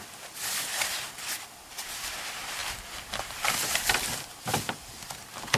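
Rustling and scraping of nylon fabric as a life jacket is stuffed into a kayak's hull under its cockpit cover, with two dull thumps against the plastic hull near the end.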